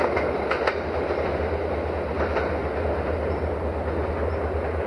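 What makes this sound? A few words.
train horn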